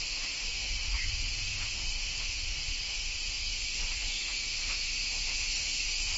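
Steady, high-pitched drone of an insect chorus, with a few faint ticks over it.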